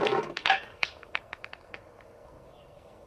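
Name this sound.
marble run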